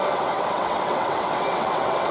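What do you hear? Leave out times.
KiHa 40-series diesel railcar running past on the station approach tracks, its diesel engine and wheels on the rails making a steady, even noise.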